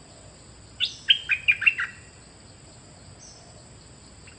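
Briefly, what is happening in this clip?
A caged 'dok taeng' bulbul sings short bursts of quick, bright notes.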